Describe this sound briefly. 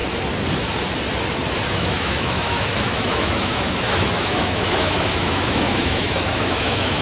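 High-pressure water spraying at a car wash, a steady hiss.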